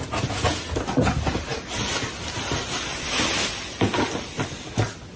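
Rustling and crinkling of packaging, with a few light knocks, as a shipping box is opened and unpacked.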